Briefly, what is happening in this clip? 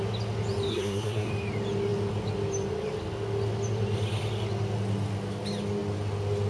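A steady low mechanical hum that swells and fades, with wind noise on the microphones.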